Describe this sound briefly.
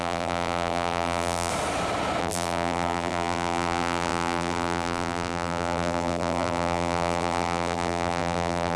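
Tatra 8x8 truck-trial truck's diesel engine revving hard under load as it churns through deep mud.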